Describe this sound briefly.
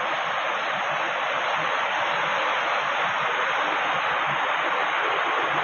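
A steady, even rushing hiss.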